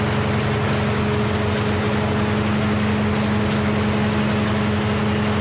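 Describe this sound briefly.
Antique Frick sawmill running: its drive engine runs at a steady speed while the circular saw blade and flat drive belts spin, a loud, even mechanical hum with a few held tones.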